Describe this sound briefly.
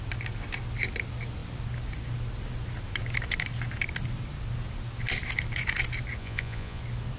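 Sharp clicks and light taps of a 211-2 festoon bulb being worked out of and snapped into the spring-metal clips of a truck dome light housing.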